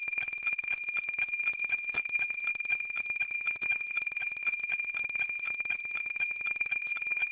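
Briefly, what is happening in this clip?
NOAA-19 weather satellite's APT image signal, FM-demodulated from 137.1 MHz: a steady 2400 Hz tone pulsing in an even tick-tock beat.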